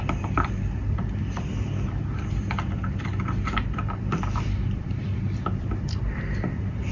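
Thin wooden stick stirring water in a small plastic cup, tapping and scraping against the cup's sides in irregular light clicks, over a steady low hum.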